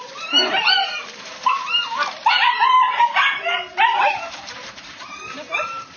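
A puppy yapping and yipping: rapid high-pitched yaps in two runs, one from about half a second in to the middle and another near the end.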